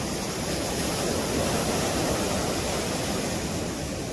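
Heavy storm surf: high waves breaking and rushing in, a loud continuous wash of water noise that swells a little in the middle.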